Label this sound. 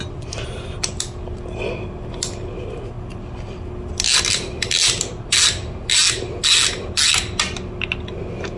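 ratchet wrench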